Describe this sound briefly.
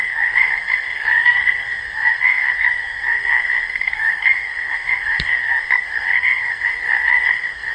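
Frogs chorusing: a faint, steady, finely pulsing trill that goes on without a break.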